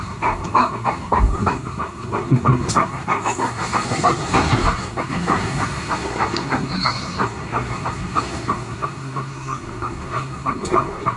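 Pyrenean mountain dog panting softly, a quick, even rhythm of short breaths.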